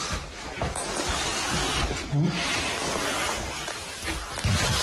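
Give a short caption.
A few soft footsteps and scuffs in a quiet room, with a faint hiss between them.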